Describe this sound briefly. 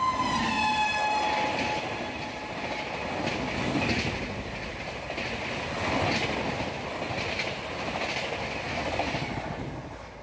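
A WAP-7 electric locomotive's horn sounds a long blast as it runs in.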